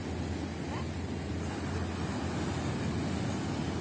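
Sea surf breaking and washing up the shore: a steady, loud rushing noise with no single crash standing out.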